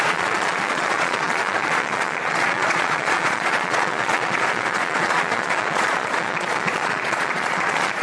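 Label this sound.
applause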